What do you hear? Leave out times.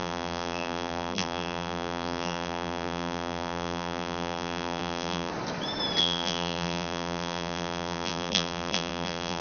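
Bird calls over a steady hiss of swamp ambience.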